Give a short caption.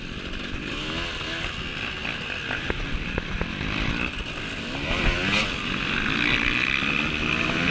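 Off-road racing motorcycle engine revving up and down hard through the gears, its pitch rising and falling again and again, with frequent short knocks mixed in.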